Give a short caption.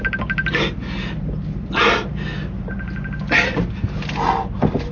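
A man breathing hard, with sharp forceful exhales, as he lifts a dumbbell.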